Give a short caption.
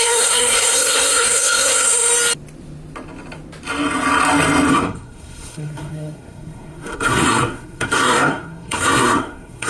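Handheld rotary tool with a sanding drum grinding a 5160 steel karambit.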